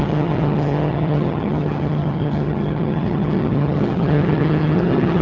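Mercedes-Benz Citaro C2 city bus engine idling at a stop, a steady low hum that grows a little louder about four seconds in.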